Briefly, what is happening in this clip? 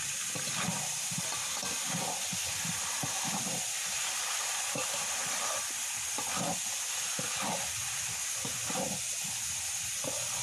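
Mutton pieces and potatoes sizzling in oil in a steel pan as they are slow-fried in spice paste for kosha.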